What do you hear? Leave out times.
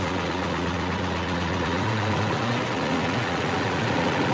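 The 6V92 Detroit two-stroke V6 diesel of a 1979 Kenworth W900 dump truck running while it drives the hydraulics that raise the dump bed.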